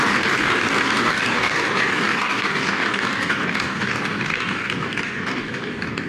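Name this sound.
applause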